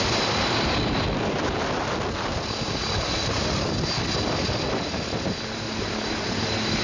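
A propeller-driven jump plane's engine running close by: a dense, steady rush of engine and propeller noise with a thin, steady high whine over it.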